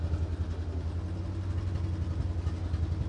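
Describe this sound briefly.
A 1962 Ford C750 cabover truck's 332 Y-block V8 idling steadily, heard from inside the cab.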